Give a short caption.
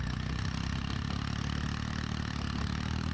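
Massey Ferguson MF-40 backhoe's engine running under load as its front loader bucket pushes dirt. The sound comes in several short stretches that cut abruptly from one to the next, some louder, some quieter.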